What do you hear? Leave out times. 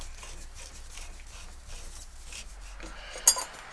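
Metal fork cap being screwed by hand onto the upper tube of a motocross front fork.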